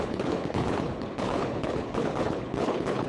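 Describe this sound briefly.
Aerial fireworks display.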